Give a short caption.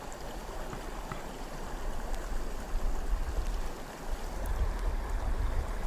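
Stream water running steadily.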